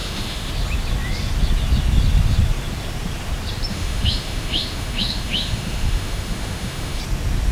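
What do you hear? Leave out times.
Outdoor pond ambience.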